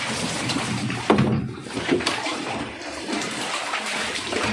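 Water sloshing and splashing while soaked gear is shifted about, with a few knocks, the loudest about one and a half seconds in.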